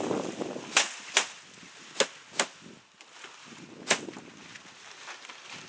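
Hammer nailing palm fronds onto the wooden arms of a thatched roof: five sharp blows, two pairs and then a single one. Before the first blow comes a rustle of palm leaves.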